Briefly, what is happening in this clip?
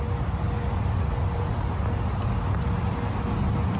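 Backyard chickens clucking now and then as they forage, over a steady, evenly pulsed high insect chirping and a low rumble.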